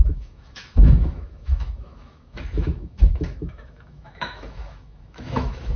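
Handling noises as he fetches a craft knife: a scattered series of knocks and clatters of objects being picked up and set down, the loudest thump about a second in.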